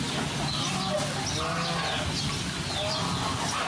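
Chickens clucking, with short high bird chirps coming again and again throughout.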